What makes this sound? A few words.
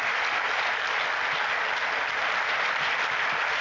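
audience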